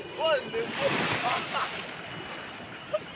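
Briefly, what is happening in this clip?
A jet aircraft passing overhead.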